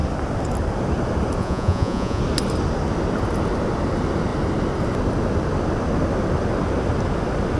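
Steady rushing of water over river rapids, with a faint click about two and a half seconds in.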